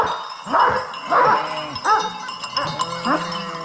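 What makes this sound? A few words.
dog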